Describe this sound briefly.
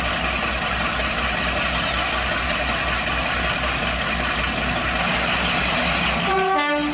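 Class 42 'Warship' diesel-hydraulic locomotive's twin diesel engines running.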